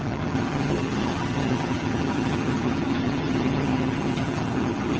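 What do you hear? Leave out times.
Diesel engines running steadily: a Mahindra 415 DI tractor idling close by.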